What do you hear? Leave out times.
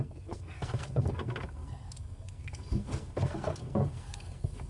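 Irregular clicks, knocks and rattles of parts and tools being handled in a car's stripped-out interior, over a steady low hum.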